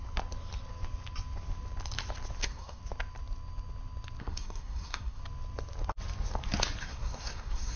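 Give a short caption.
Close-miked eating sounds: a metal spoon clicking and scraping on a gold cardboard cake board while soft green cake is eaten, with scattered mouth sounds.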